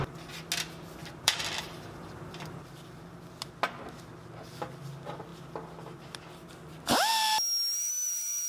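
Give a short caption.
A high-speed rotary tool fitted with a conical burr, deburring the bore of a cast bronze skateboard wheel.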